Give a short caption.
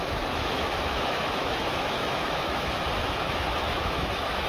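Steady rushing of a mountain stream, with an uneven low rumble underneath.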